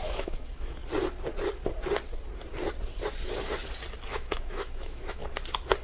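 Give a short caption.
A person biting and chewing frozen matcha ice, a continuous run of crisp crunches and crackles as the ice breaks between the teeth.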